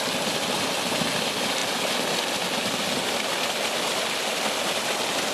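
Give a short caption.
Karst spring water gushing up out of the ground and splashing and foaming down over rocks: a loud, steady rush of water.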